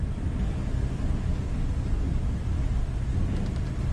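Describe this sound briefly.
Steady low drone of a Volvo B9R multi-axle coach's diesel engine with road noise, heard inside the cabin.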